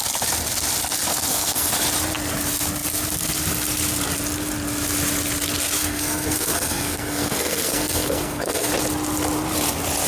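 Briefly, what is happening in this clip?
Dry straw and reed stalks crackling and rustling as a wire-mesh cage trap is handled in the grass, with irregular crunches and snaps throughout.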